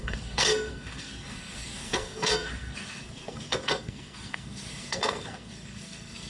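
Sharp metallic clinks of a wire rack in a smoking pot as slices of luncheon meat are set on it, about six knocks spread unevenly, some ringing briefly.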